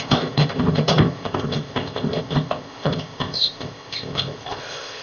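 Clicks and rattles of metal and plastic from an old toilet ball-cock fill valve and its float rod being handled inside a porcelain tank while the water supply is being shut off. A low hum comes and goes under the rattling.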